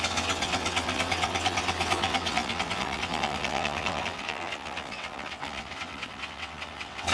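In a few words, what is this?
tractor engine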